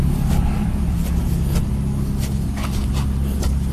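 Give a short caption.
A steady low engine-like drone runs throughout.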